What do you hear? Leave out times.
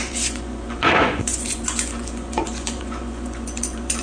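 Kitchen clatter of bowls, a chef's knife and metal utensils being set down and picked up on a countertop and wooden cutting board. It is a scattered run of sharp clicks and knocks.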